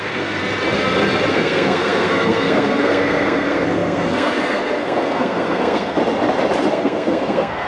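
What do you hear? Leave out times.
ALe 582 electric multiple unit running along the line toward and past the trackside, with a steady whine from the train and a repeated clicking of its wheels over the rail joints.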